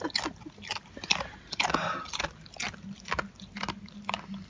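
German shorthaired pointer chewing in its sleep, jaws working as if eating: irregular smacking and clicking of lips and teeth, several a second.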